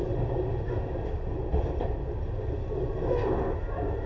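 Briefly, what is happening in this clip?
Tobu 6050 series resistor-controlled electric train running, heard on board motor car MoHa 6169 with its TM-63 traction motors. A steady low rumble of wheels and under-floor equipment, with scattered light clicks.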